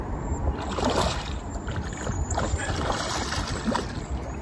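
Water splashing and lapping as a hooked bass is played near the surface beside a boat, with several brief splashes over a low steady rumble.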